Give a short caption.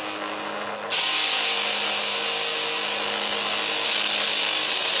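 Loud hiss from a Boss BD-2 Blues Driver overdrive pedal playing through a Daiso USB mini speaker rewired as a guitar amp.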